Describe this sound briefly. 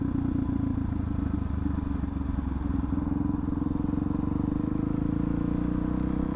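Suzuki DRZ400SM supermoto's single-cylinder four-stroke engine running under way, ridiculously loud.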